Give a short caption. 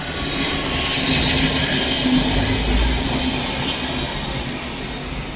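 Train horn sounded in a quick run of about five short blasts.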